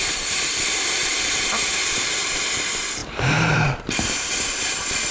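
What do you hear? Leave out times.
Air blown by mouth through the valve of a plastic inflatable.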